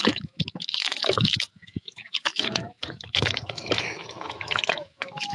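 Bare feet squelching through soft, wet mangrove mud in irregular steps, with sucking, squishing sounds as each foot pulls free.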